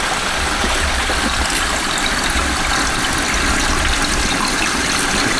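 Tap water pouring steadily from a hose onto a concrete sink floor, a continuous splashing run of water.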